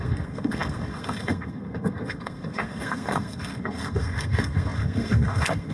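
A knife skinning a fish fillet on a wooden cutting board: scattered light clicks, scrapes and knocks as the blade and the fish are worked, with one sharp click near the end followed by a couple of low thumps.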